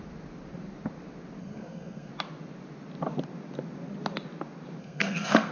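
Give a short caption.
Scattered light clicks and plastic handling noises from a bottle of liquid detergent being moved over an open washing-machine detergent drawer.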